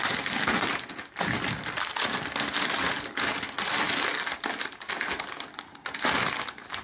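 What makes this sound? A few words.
plastic bag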